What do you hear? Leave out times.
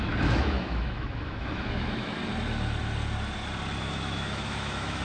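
Iran Khodro Samand's Peugeot petrol engine idling steadily with the bonnet open.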